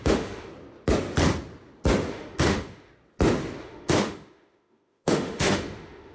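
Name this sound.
fireworks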